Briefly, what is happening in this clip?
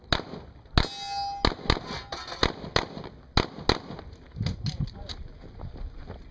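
A string of semi-automatic pistol shots during a practical shooting stage, about fifteen, fired mostly in quick pairs.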